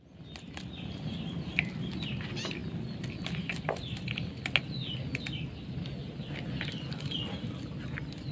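Many short, high chirps, each falling in pitch, over a steady low hum, with scattered clicks, as a litter of young long-haired kittens moves about in a plastic basket.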